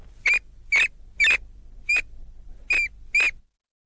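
A series of six short, high-pitched squeaks, about half a second apart, over a faint low hum. All of it cuts off just before the end.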